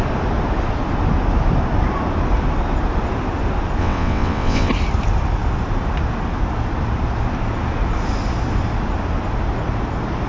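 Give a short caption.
Steady low rumble of city street traffic.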